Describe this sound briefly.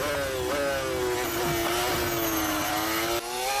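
Onboard sound of Mercedes Formula 1 cars' turbocharged V6 hybrid engines at high revs, holding a steady high pitch on the straights and dropping through several downshifts before climbing again under acceleration.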